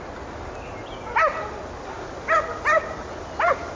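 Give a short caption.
Hunting hound giving tongue on a hare's trail.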